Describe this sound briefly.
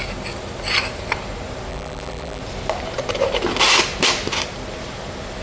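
Metal spoon clinking against a small glass bowl while stirring a wet marinade.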